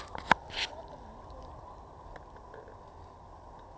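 Two sharp clicks in the first half-second from handling the plastic hobby RC transmitter and its switches, then a quiet steady background with a faint steady tone.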